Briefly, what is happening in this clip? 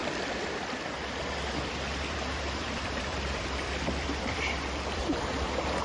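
Creek water running steadily over rocks in a shallow stream.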